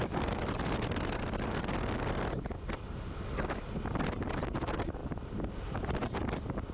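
Wind buffeting the microphone: a loud, steady rush with heavy low rumble and constant gusty flutter.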